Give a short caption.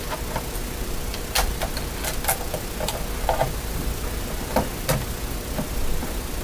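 Screwdriver driving small screws into the plastic landing gear of a DJI Phantom drone: light clicks and ticks at irregular intervals.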